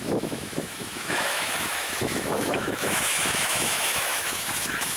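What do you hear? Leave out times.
Skis gliding downhill over packed snow with a steady hiss, mixed with wind buffeting the microphone.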